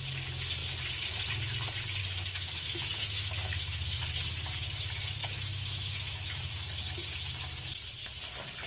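Small mackerel (ikan keranjang) deep-frying in hot oil in a wok: a steady sizzle as a freshly added batch cooks, strongest just after the fish go in. A low hum runs underneath and stops about seven and a half seconds in.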